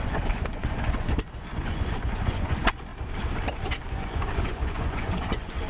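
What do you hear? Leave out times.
A row of Economy hit-and-miss stationary gas engines running together, their firing strokes making sharp, irregularly spaced exhaust pops over a low rumble as each engine fires and coasts out of step with the others.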